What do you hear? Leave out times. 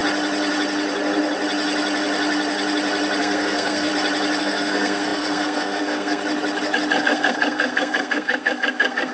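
Small metal lathe running with a steady hum while a turning tool takes a light finishing cut on the outer rim of a spinning flywheel disc.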